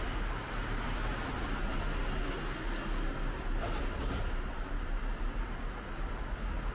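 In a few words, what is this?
traffic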